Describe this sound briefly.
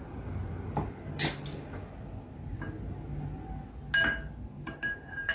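Wooden spoon knocking against a glass bowl while stirring curd, several sharp clinks with a short ring.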